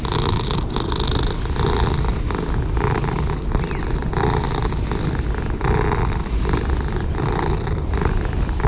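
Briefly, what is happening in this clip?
Ginger tabby cat purring steadily while being stroked, the purr coming in regular repeated swells; the cat is purring with pleasure at the petting.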